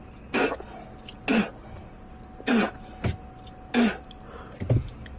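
A man spitting repeatedly: five short, sharp spits about a second apart.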